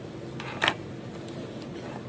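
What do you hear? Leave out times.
Sharp plastic clicks and taps of a marker being capped and handled at a fabric marker pouch.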